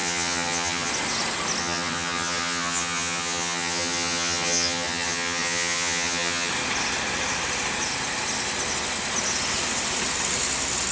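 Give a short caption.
An engine running steadily.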